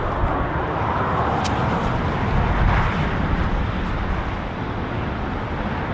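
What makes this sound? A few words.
jet airliner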